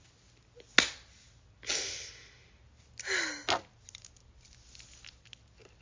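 A sharp click, then a person's breathy exhale and a short sigh-like vocal sound with a falling pitch, followed by another click.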